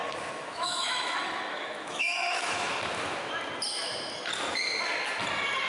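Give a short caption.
Badminton play in a large echoing hall: rackets striking the shuttlecock and players' feet on the wooden court floor, in short sharp hits at uneven intervals, with voices in the background.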